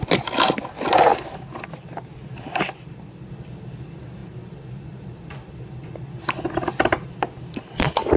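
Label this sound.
handcuffs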